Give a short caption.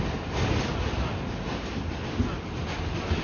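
R46 subway car running at speed, a steady low rumble with the wheels clacking over rail joints in a loose series of knocks.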